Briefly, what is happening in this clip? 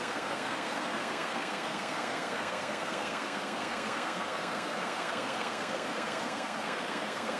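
Small waterfall spilling over rock ledges, a loud steady rush of water.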